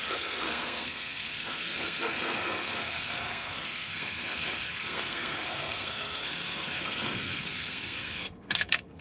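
Aerosol brake cleaner spraying in one long, steady hiss as it flushes out a diesel fuel filter housing. The spray stops suddenly about eight and a half seconds in, followed by a quick run of sharp rattling clicks.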